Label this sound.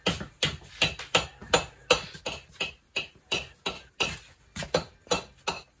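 hammer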